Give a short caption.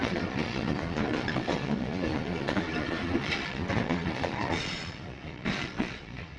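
Passenger coaches of the departing Millat Express rolling past close by, their wheels clattering over the rail joints.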